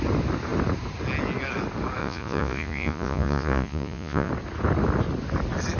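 Wind buffeting the microphone: a low, unpitched rush whose loudness rises and falls in gusts.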